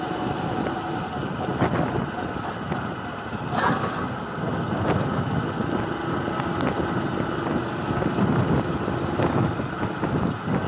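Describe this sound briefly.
Motorcycle engine running at low speed while riding, with a steady hum that holds for stretches over a dense low rumble. A few brief sharp ticks cut through now and then.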